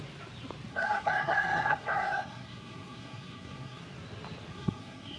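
A rooster crowing once, a single call of about a second and a half made of several short segments, starting about half a second in.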